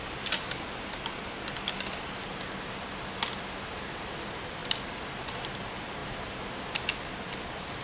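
Irregular light clicks and taps from a fishing rod being handled, some coming in quick pairs or little clusters, the loudest about three and a half seconds and five seconds in.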